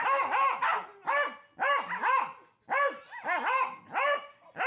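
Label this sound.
dog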